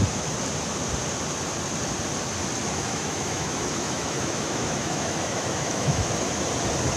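Heavy rain pouring down, a steady hiss of rain falling on the buildings and street. A brief low knock under half a second in.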